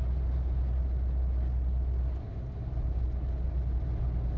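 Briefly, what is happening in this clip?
Truck engine and road noise heard while driving.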